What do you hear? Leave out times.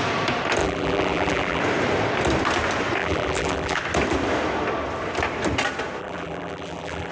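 Foosball table in play: irregular sharp knocks and clacks as the plastic men strike the ball and the rods knock against the table, some in quick pairs, over a murmur of voices.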